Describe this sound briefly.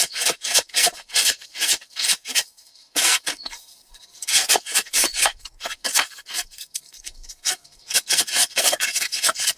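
Steel shovel blade scraping over a concrete patio in many short, quick strokes, clearing dried grass clippings and dirt.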